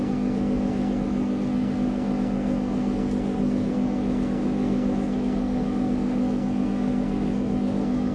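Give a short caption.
A steady hum with several even tones that does not change.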